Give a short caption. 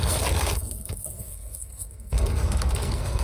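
Plastic shopping bag rustling and crinkling as it is handled.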